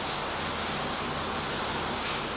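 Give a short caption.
Refrigerator shredding and crushing line running: loud, steady machinery noise with a low hum underneath.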